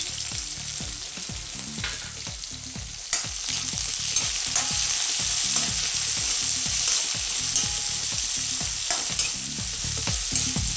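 Sliced onions frying in hot oil with cumin, curry leaves and green chillies in a kadai: a steady sizzle that grows louder about three seconds in. A metal spatula clicks against the pan now and then as the onions are stirred. This is the start of frying the onions, meant to go on until they turn transparent.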